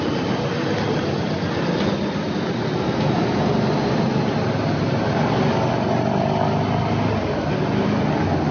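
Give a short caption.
Road traffic noise: vehicle engines running on a busy street, a steady hum without sharp events.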